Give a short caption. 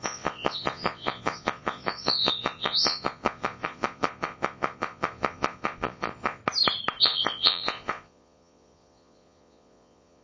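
Small birds chirping over a fast, even clicking.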